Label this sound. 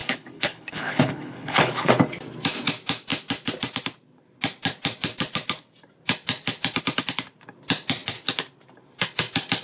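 tapping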